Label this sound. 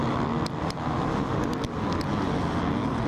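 dirt bike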